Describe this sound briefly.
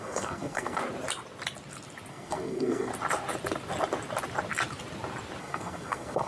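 Close-miked wet chewing and lip-smacking of a mouthful of curry and rice, with many sharp mouth clicks.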